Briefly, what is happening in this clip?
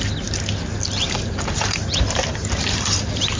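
Hands massaging seasoning into raw trout fillets: soft wet squelching and slapping of fingers on slippery fish flesh and skin, with many small irregular clicks.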